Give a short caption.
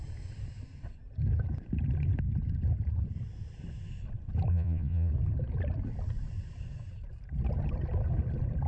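Scuba diver breathing through a regulator underwater.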